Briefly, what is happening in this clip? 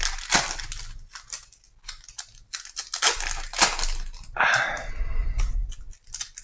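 Trading-card packs being torn open and their shiny wrappers crinkled, in a series of short tearing and crackling bursts.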